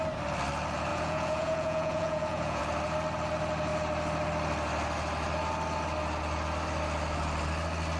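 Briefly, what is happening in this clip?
Diesel engine of a John Deere rubber-tracked tractor running steadily.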